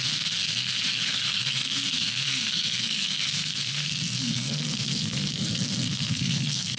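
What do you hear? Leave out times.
Grasshoppers deep-frying in bubbling oil in a metal wok, a steady crackling sizzle, with a metal ladle stirring and scraping through the pan.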